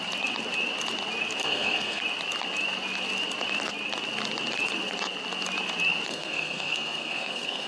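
A steady chorus of high calls, short notes repeating about three times a second, with scattered sharp clicks over it.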